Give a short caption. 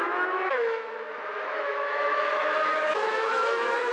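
Several supersport racing motorcycles at high revs, engine notes climbing with the throttle and dropping through gear changes.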